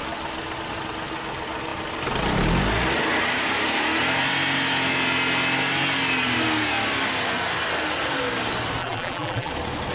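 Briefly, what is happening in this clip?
Opel three-cylinder Ecotec petrol engine idling.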